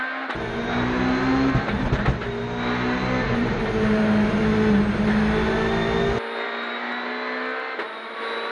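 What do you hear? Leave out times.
Hyundai i20 WRC rally car's turbocharged four-cylinder engine heard onboard at full attack. It revs up hard and drops back over and over as it shifts and lifts off.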